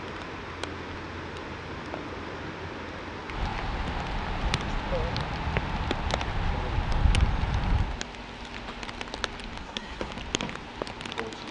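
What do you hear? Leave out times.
Rain falling steadily, a patter with many separate drops ticking on a canopy.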